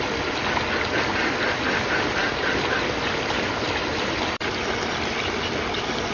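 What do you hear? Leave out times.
Steady, even rushing noise, like flowing water, with no distinct events.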